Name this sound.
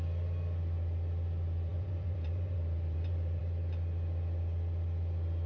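tractor engine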